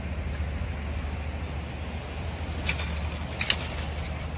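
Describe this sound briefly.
An insect trilling steadily at one high pitch, swelling and fading without a break, typical of a cricket.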